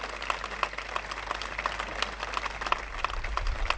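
Crowd applauding, many hands clapping at once.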